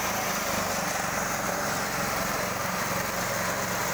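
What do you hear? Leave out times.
Homemade sawmill running under load as it saws a Bayur log lengthwise into planks: a steady engine drone with the noise of the blade cutting wood.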